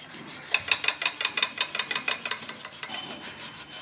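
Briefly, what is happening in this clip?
Hand-cranked rotary potato chips slicer: a peeled potato pressed into the hopper is shaved into thin chips by the turning disc's stainless-steel blades, a rapid rasping scrape. It comes in several bursts as each potato is fed through, with quieter gaps between them.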